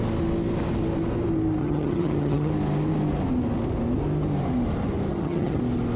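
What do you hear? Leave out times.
Jet ski engine idling.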